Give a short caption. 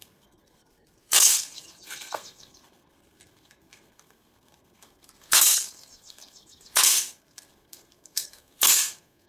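Bostitch pneumatic nailer driving nails into wooden boards.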